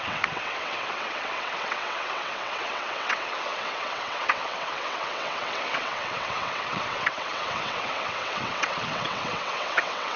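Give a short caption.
Shallow river running over rocks, a steady rush that grows gradually louder.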